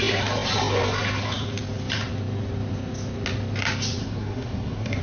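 Crayons clicking against each other and their case as a hand sorts through them: a few separate light clicks, the sharpest about four seconds in, over a steady low hum.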